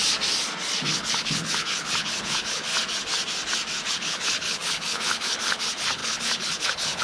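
Fine 500-grit sandpaper rubbed back and forth by hand over polyester body filler on a car panel, in quick, even strokes, several a second, rounding off a body line that had come out too sharp.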